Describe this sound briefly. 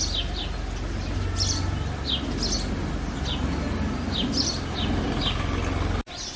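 Male house sparrow chirping.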